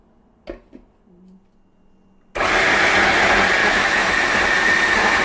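Electric food processor (mini chopper) switching on abruptly about halfway through and running steadily at full speed, grinding chickpeas, roasted red pepper, tahini and oil into hummus. A light click comes about a second in.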